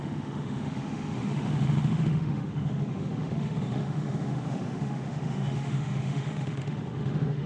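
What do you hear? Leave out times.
Vehicles in a slow procession passing close by.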